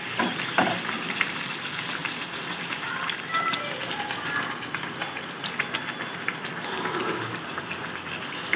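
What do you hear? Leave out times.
A puri deep-frying in hot oil in a kadai, the oil sizzling and crackling steadily as the puri puffs up.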